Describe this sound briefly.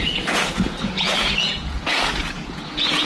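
Wild birds calling.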